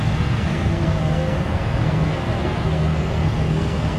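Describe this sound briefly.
Southwest Boeing 737 jet on final approach, engine noise building as it nears and passing low overhead.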